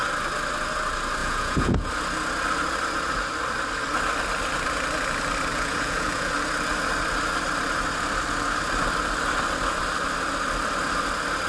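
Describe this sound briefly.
Go-kart engine running steadily under way, heard from the kart itself.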